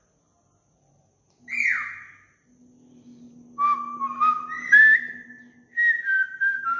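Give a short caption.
Cockatiel whistling: phrases of short notes stepping down in pitch, broken by a few quick downward-swooping whistles, with short pauses between phrases.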